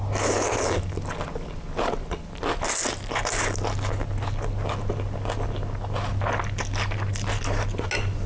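A person slurping rice noodles from a bowl of beef stew broth, in two loud slurps near the start and about three seconds in, then chewing with many short wet clicks.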